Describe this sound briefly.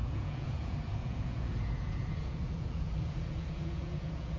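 Steady low rumble of road traffic, engine and tyre noise, with no sharp events.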